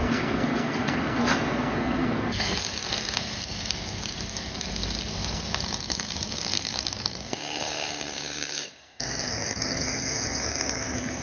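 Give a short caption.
MIG welding arc crackling and hissing steadily as weld beads are laid, in several stretches that change abruptly from one to the next.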